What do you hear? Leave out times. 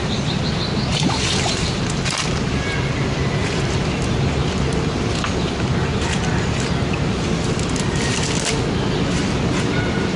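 Cast net and dry leaves rustling as fish are picked out of the net by hand, with a few sharp clicks.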